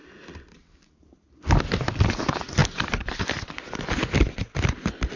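A paper map being folded up and handled close to the microphone: dense crinkling and crackling that starts about one and a half seconds in and goes on.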